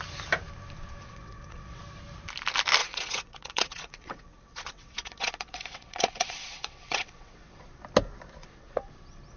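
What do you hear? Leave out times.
Handling noise: irregular knocks, clicks and rustling.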